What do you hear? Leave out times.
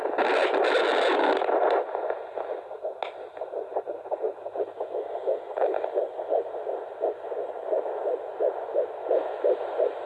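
Huntleigh Dopplex FD2 fetal Doppler's speaker giving the fast whooshing pulse of a fetal heartbeat, read at about 169 beats a minute.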